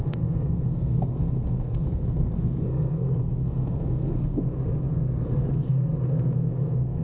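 Steady wind rumble over a bike-mounted camera's microphone, mixed with tyre noise, as a road bike rides along a paved mountain road.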